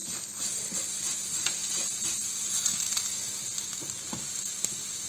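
Oiled eggplant slices sizzling steadily on the hot ridged plate of an electric contact grill, with a few faint clicks scattered through.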